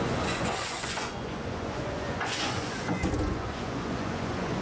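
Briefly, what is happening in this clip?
Kitchen clatter: a metal pizza peel scraping and knocking against the deck oven's floor and door frame as pizzas are slid in, over a steady kitchen hum.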